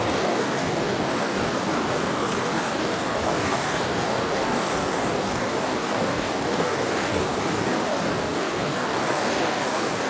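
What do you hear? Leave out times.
Fast mountain stream rushing over rocky riffles: a steady, loud water roar with no break.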